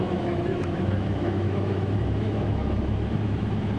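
Dieci Apollo telehandler's diesel engine running steadily while the machine holds and lowers a stone altar slab, with a higher whine during the first second or so.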